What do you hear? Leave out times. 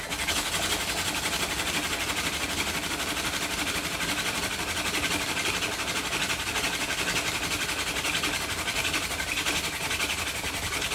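Gas-pedal hand drill fire-by-friction: a wooden spindle spun back and forth between the palms.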